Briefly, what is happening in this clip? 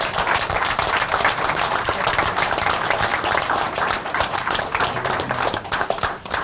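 Audience applauding, many people clapping at once.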